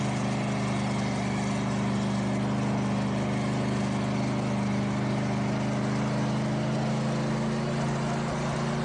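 ZIL-131 army truck's V8 petrol engine running at a steady, even speed with a constant low drone.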